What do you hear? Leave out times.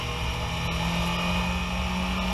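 BMW S1000RR's inline-four engine pulling under a rider on track, heard over wind rush: its pitch eases down.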